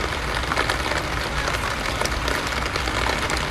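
Steady hiss of light rain with a low rumble underneath, and faint wet clicks of someone chewing octopus close to the microphone.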